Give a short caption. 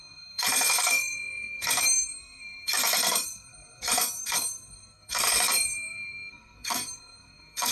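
The electric bell of a replica 1895 Popov coherer radio receiver ringing in bursts as spark-transmitter signals arrive, its hammer rattling against the metal gong. One or two strikes make a dot and a longer run of strikes makes a dash, so the short and long rings spell out Morse code.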